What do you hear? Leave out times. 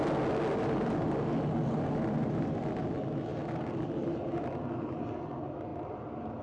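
Fixed-wing aircraft departing.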